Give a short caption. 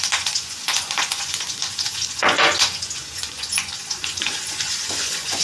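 Crushed garlic and curry leaves sizzling in hot oil with fennel and cumin seeds in a metal kadai, a tempering (oggarane), with scattered small clicks and crackles.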